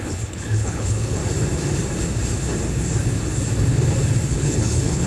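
Running noise heard inside a JR West 207 series 1000 subseries (refurbished) electric commuter car: a steady low rumble of wheels and traction gear with a high hiss above it, growing louder about half a second in.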